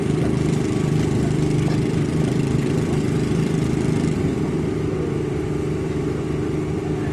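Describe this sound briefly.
Small engine of a hydraulic power pack running steadily, driving a hydraulic weld trimmer while it shears the surplus metal off a fresh thermite rail weld.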